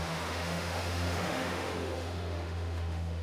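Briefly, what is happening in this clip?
Street traffic: car engines running nearby, with a steady low engine hum over a loud wash of road noise.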